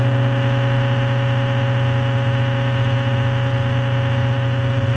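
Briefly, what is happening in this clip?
The 400-plus horsepower diesel engine and hydraulics of a tracked stump-destroyer machine running hard under load as its rotary cutter head planes a stump into chips. A steady deep drone.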